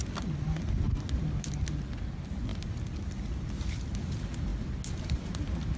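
Open wood fire of sticks and dry palm-frond stems crackling, with scattered sharp pops and snaps at irregular intervals.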